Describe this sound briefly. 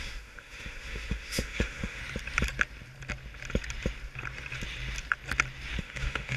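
Skis sliding and scraping over chopped-up snow: a continuous hiss that swells and fades through the turns, with frequent short knocks as the skis ride over bumps. Wind rumbles on the body-worn camera's microphone underneath.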